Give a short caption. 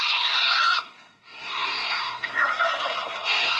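Goats bleating loudly, about five quavering calls in a row.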